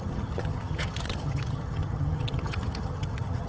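Light clicks and small crackles from handling the new billet bleeder screw and its parts, with a tight cluster of sharper clicks about a second in, over a steady low hum.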